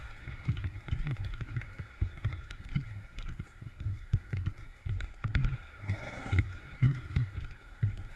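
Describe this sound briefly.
Dirt bike engine revving up and down as it is ridden along a bumpy track.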